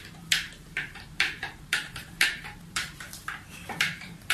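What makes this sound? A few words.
stirring stick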